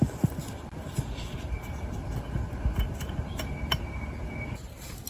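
Hex key turning a small set screw into the slider bar of a cast-iron lathe apron: scattered light metallic clicks and clinks as the screw is run in by hand.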